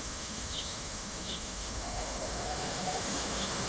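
Automatic rollover car wash gantry running with its brushes spinning: a steady hiss over a low rumble, with a faint high chirp repeating about every three quarters of a second.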